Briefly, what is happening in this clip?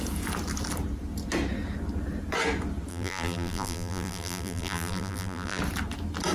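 Metal spoon stirring thick mushroom cream sauce in a frying pan.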